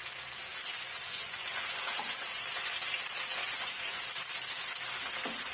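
Freshly added chopped onions frying in hot ghee in a kadhai, sizzling with a steady hiss.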